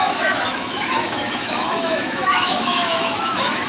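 Children's voices calling and chattering, with no clear words, over the steady splashing of water pouring down chutes and a water wheel.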